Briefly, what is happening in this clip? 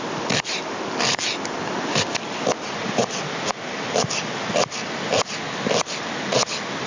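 Kitchen knife chopping an onion on a wooden cutting board.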